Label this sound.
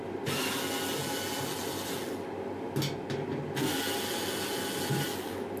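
cordless screwdriver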